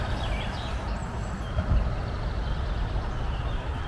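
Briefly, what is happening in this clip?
Riverside outdoor ambience.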